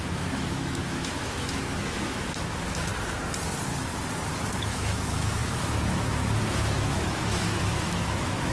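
Steady low rumble of road traffic, with a few sharp clicks.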